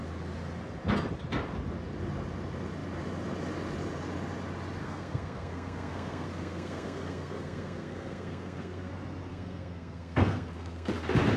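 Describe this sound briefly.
Doosan DX530 excavator's diesel engine running steadily under load.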